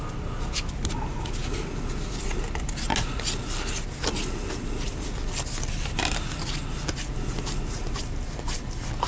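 Trading cards being handled and flipped through: faint, irregular clicks and light rubs of card on card, the sharpest about two and a half and five and a half seconds in, over a low steady hum.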